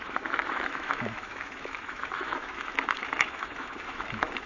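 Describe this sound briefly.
Bicycle tyres rolling over a rough gravel track: a steady crunching hiss with many small clicks and rattles from the bike.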